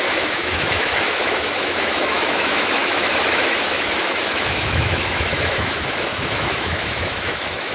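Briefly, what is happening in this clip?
Heavy rain pouring steadily onto a tiled courtyard and garden foliage, an even, dense hiss.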